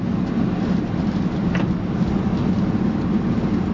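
1994 Ford F150's 5.0 V8 running steadily under way, with road and tyre noise, heard from inside the cab.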